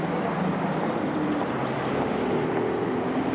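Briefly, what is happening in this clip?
Street traffic with a Linz tram moving past: a steady rumble with shifting low motor hums.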